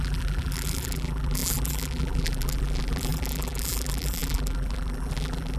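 A fishing boat's engine running steadily with a low hum, with several short bursts of hiss over it.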